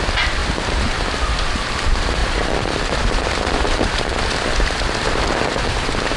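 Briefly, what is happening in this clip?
Tropical rain falling steadily on pavement and surfaces, an even hiss with an uneven patter and a few sharper drips landing close by.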